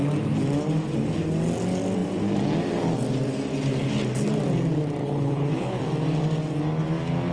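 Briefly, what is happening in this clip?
Several folkrace cars' engines running hard on a dirt track, their pitch rising and falling as they accelerate, lift and pass.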